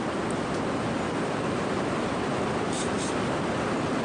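Steady rushing of a river current running over rocks and shallow riffles, with two brief faint high sounds about three seconds in.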